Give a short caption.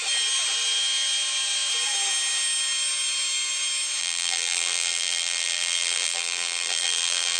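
C-Beam-based CNC router milling a pocket in a metal block.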